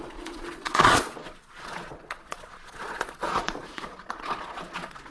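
Nylon fabric, mesh and straps of a hydration pack rustling and crinkling as they are handled, in scattered short scratchy bursts, with one short louder harsh rip about half a second in.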